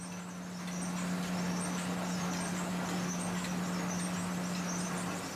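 Village chakki flour mill running: a steady motor hum under a whirring noise of the belt-driven machinery, growing a little louder about a second in and then holding steady.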